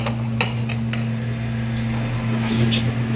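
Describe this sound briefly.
Metal ladle stirring stew in an aluminium pressure cooker, clinking and scraping against the pot several times, over a steady low hum.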